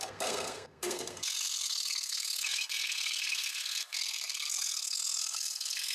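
Continuous high, hissy metallic rasping and ratcheting from hand tools working the metal drywall-framing studs, as the excess is marked and trimmed off the profiles. It starts about one and a half seconds in and breaks off briefly twice.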